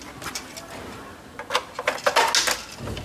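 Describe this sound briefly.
Plastic toy rifle parts being handled and snapped together, a flashlight attachment clipped onto the rail and a curved magazine fitted: scattered sharp plastic clicks and knocks with quiet gaps between.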